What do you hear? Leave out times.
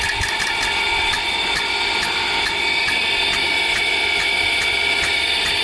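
2-inch impact-type rain gun sprinkler running at full pressure: its swinging impact arm clacks against the nozzle in a steady ticking over the hiss of the water jet.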